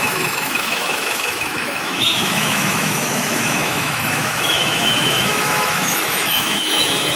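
Steady road traffic noise from car and truck engines running in slow, congested traffic.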